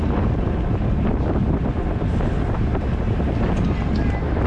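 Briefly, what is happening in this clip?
Wind buffeting the microphone of a camera riding along in a bicycle race at speed: a steady, dense low rumble with no breaks.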